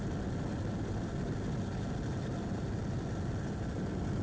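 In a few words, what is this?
aircraft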